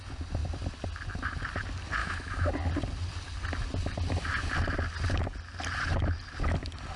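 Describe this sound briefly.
Windsurf board planing fast across chop, its hull slapping the water in many quick, irregular hits amid hissing spray, under heavy wind buffeting on the rig-mounted camera's microphone.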